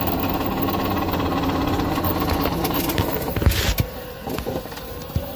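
Club Car DS golf cart's rear differential transaxle running as the cart drives: a steady mechanical drone, with a sharp knock about two-thirds in, after which it turns quieter. The drone is the transaxle noise that is loudest at light or no load and fades under hard acceleration or braking.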